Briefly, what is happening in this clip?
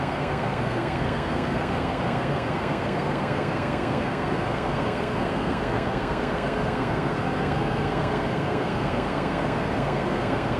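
Many small cooling fans spinning together: a steady, even rush of air noise.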